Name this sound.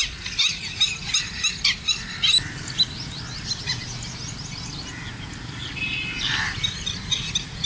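birds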